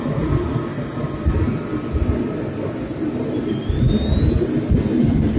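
NeuMaster NRT0036 3.6-volt cordless rotary tool running at low speed, spinning a chucked stainless extruder nozzle against a hand-held microfiber cloth to buff it. The cloth rubs with an uneven low rumble and scattered thumps, and a faint high whine rises slightly about three and a half seconds in.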